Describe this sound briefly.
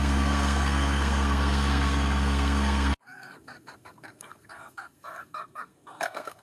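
Massey Ferguson 291 tractor's diesel engine running steadily under load while ploughing.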